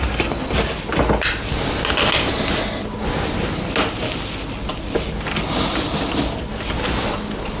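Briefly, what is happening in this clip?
A knife blade scraping and prying at the broken black plastic casing of a 9 V alkaline battery and its packed filling, with irregular sharp clicks and cracks as bits chip off.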